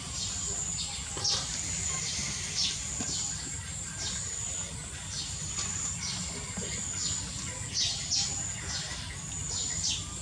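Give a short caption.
Small birds chirping.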